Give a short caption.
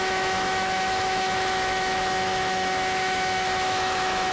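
Electric motor and propeller of a Skywalker FPV plane.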